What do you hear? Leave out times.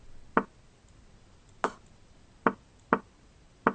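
Online chess move sounds.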